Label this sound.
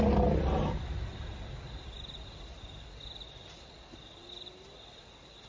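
lion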